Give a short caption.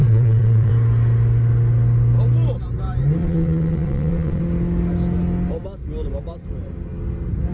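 Honda car engine heard from inside the cabin while driving.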